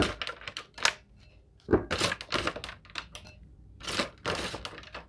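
Irregular clicks, knocks and rustles as shredded green papaya is tossed into a mortar, against a wooden pestle and the bowl.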